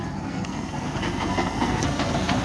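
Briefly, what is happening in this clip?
Tractor with a front-mounted wheat reaper running while cutting wheat.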